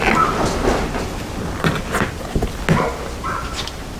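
Rubber padding being cut away from the edge of a fibreglass car seat shell with a hand tool: four sharp clicks and snips, the loudest about three seconds in, over faint handling of the rubber and trim.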